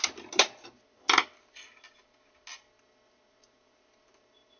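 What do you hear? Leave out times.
Scattered clicks and knocks of plastic and metal parts of an HP LaserJet 1300 laser printer being handled and fitted, with a screwdriver turning a screw in the printer's metal side frame.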